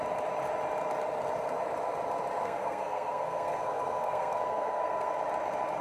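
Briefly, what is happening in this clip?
Lionel O-gauge model trains running on their track: a steady whine from the electric motors with the wheels clattering and rattling over the rails.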